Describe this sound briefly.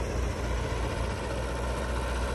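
Heavy diesel engines of a Belarus MTZ tractor and a Ural six-wheel truck running under load in deep snow.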